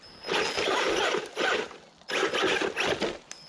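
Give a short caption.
Brushless RC car's drivetrain whirring and rattling in stop-start bursts as its wheels spin and scrabble on loose rock and gravel, with short pauses between bursts where the throttle comes off. Its differentials are wide open, so the wheels spin freely as it struggles up the slope.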